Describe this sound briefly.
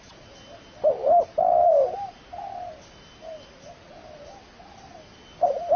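Spotted dove cooing.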